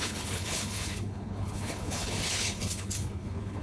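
Plastic bag full of live mud creeper snails rustling in a few soft swishes as it is handled, the loudest about two and a half seconds in, over a steady low hum.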